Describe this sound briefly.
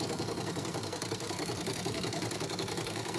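CNY portable computerized embroidery machine running, its needle bar stitching in a fast, even rattle of repeated strokes.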